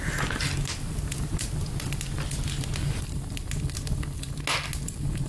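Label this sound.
room tone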